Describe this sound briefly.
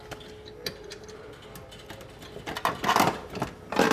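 A water heater's control access panel being opened by hand.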